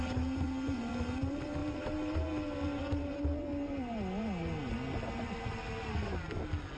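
Radio-controlled electric speedboat running, a steady motor whine that wavers up and down in pitch, then falls lower over the last few seconds as the boat slows, over a low rumble.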